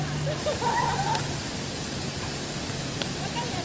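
Tiered outdoor fountain's water jets splashing into the basin, a steady rushing hiss, with indistinct voices of passers-by over it.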